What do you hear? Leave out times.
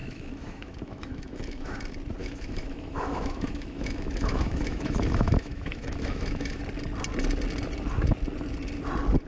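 Diamondback Mission 1 mountain bike descending dirt singletrack at speed: wind rushing over the camera microphone, tyres rolling on dirt, and the bike rattling with scattered knocks over bumps. A steady hum runs underneath.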